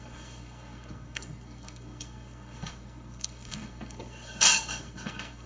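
Chinese cleaver cutting braised bear paw on a wooden cutting board: quiet cuts and taps, then one loud chop with a brief metallic ring about four and a half seconds in.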